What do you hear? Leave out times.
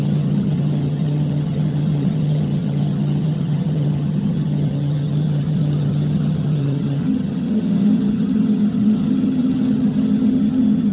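Indoor skydiving wind tunnel fans running: a loud, steady drone of low hum tones over rushing air.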